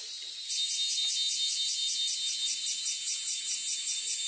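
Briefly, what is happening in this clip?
Insects singing in a high, steady drone.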